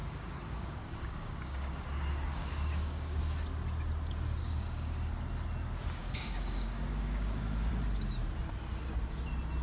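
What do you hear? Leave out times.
Birds chirping in short, scattered calls, over a steady low rumble on the microphone.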